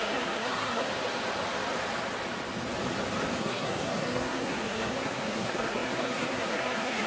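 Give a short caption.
Surf breaking and washing in the shallows, a loud, steady rush of water.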